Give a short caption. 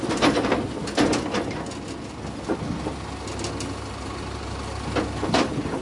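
David Brown tractor's diesel engine running steadily on the road.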